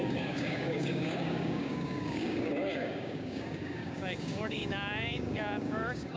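Race motorcycles running at low speed, a steady low engine drone under the crowd's noise. A voice calls out from about four seconds in.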